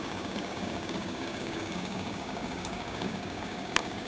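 Large-scale model train running on its track: a steady, fine mechanical rattle of wheels and drive, with one sharp click near the end.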